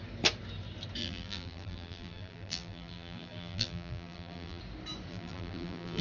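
Scattered small metallic clicks and taps as Denso common-rail fuel pump parts are handled and pressed together by hand on a steel workbench, the sharpest about half a second in, over a steady low rumble.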